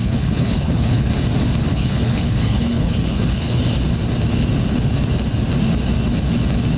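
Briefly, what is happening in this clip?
Tokaido Shinkansen train running at speed, heard from inside the passenger car: a loud, steady low rumble with a faint high whine over it.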